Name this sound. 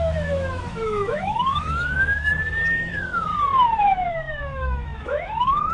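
siren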